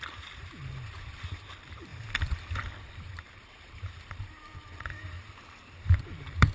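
Whitewater rapids rushing around a whitewater kayak in high water, with a steady low rumble and several sharp splashes and knocks of water breaking over the boat, the loudest two near the end.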